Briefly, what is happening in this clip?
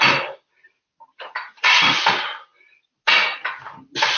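A person doing sit-ups on an exercise mat.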